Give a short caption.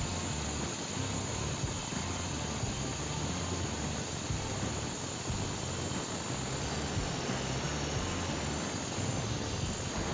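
Angle grinder's abrasive cut-off disc cutting steadily through a steel pipe: a loud, high-pitched whine over a dense grinding hiss.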